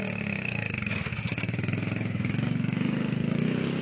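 Honda Future 125 single-cylinder four-stroke engine running loudly through an aftermarket exhaust with its silencer insert removed, revving as the motorcycle pulls away.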